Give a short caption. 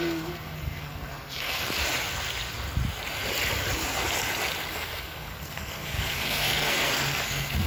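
Small waves lapping onto a sandy shore of a calm bay.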